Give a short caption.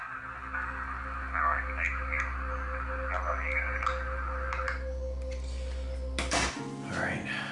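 Spirit box radio sweep through a small speaker.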